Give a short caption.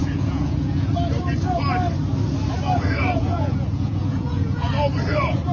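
Street-race cars' engines running with a steady low rumble, under the chatter of a crowd of spectators.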